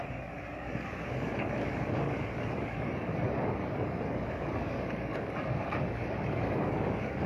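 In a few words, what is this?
excavator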